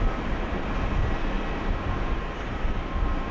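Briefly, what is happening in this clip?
Boeing 767-300ER jet engines running at idle on the ground: steady high whining tones over a gusty low rumble.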